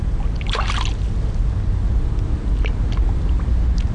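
A single sharp splash in shallow river water about half a second in, as a caught ide is let go and slips back into the river, over a steady low rumble.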